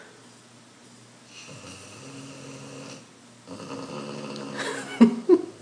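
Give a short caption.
Weimaraner snoring in its sleep.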